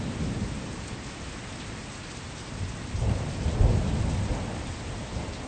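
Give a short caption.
Thunderstorm: steady heavy rain falling throughout.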